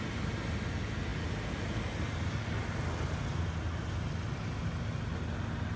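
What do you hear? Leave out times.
Helicopter in flight heard from inside the cabin: a loud, steady drone of engine and rotor with a constant low hum.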